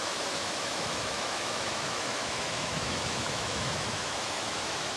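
Water cascading into a pool from an outdoor fountain, a steady rushing hiss.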